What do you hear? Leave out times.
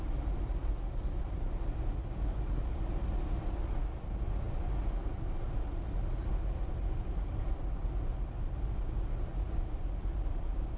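Car driving at highway speed, heard from inside the cabin: a steady low rumble of engine and tyres on asphalt.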